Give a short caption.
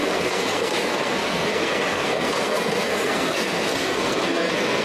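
Passenger train of blue coaches running past, a steady rumble with the wheels clicking over the rail joints in an irregular clatter.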